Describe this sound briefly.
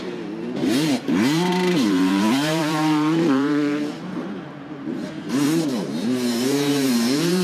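Enduro motorcycles revving hard through a field special test, their engine pitch rising and falling quickly with throttle and gear changes as several bikes pass in turn. Between riders the sound fades briefly before the next bike comes through.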